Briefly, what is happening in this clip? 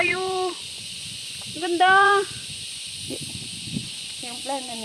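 Steady high-pitched buzz of insects, with voices talking now and then and a few short, high-pitched calls.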